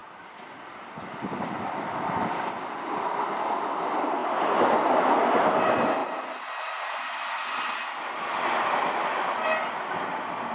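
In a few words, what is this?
diesel train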